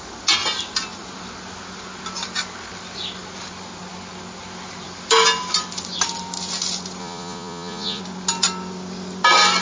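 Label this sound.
spatula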